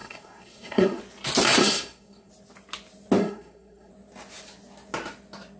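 Wire deep-fryer basket and its metal handle being handled: a handful of short knocks and clinks, with a longer scraping rattle about one and a half seconds in.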